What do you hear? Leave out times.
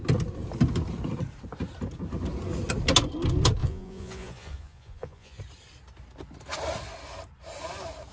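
A 2014 Dodge Grand Caravan's sliding-door power window motor running in several spells, mixed with clicks and knocks from the door panel and its switch being handled.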